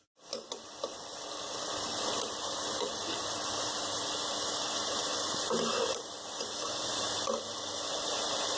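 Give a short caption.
A metal spoon stirring and scraping yogurt-marinated chicken in a metal pot of hot ghee.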